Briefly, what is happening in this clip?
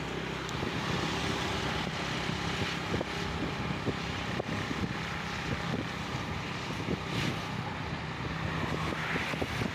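Motorcycle engine running steadily during a ride, under a continuous rush of wind and road noise.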